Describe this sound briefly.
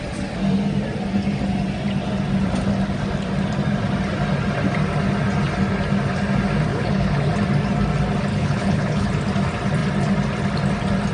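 Chicken deep-frying in a commercial fryer, the oil bubbling, over a steady low machine hum.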